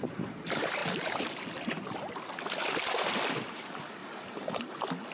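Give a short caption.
A hooked yellowfin tuna splashes at the surface beside a fishing kayak, with seawater sloshing against the hull and wind on the microphone.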